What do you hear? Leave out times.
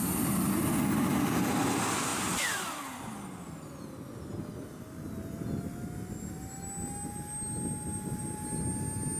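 Model jet turbine whining at taxi power, its pitch rising and falling with the throttle.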